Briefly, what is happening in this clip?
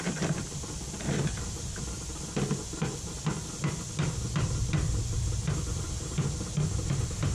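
Repeated knocks of a long metal rod striking the top of a stainless drip coffee maker.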